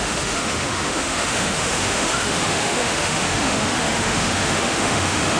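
The Rhine Falls, a very large river waterfall, rushing and churning in a steady, unbroken wash of white noise, heard close up from the water at its foot.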